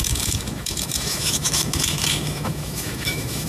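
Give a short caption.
A kitchen knife blade scraping shavings off a hard, dried cake of cleaning paste in repeated short strokes.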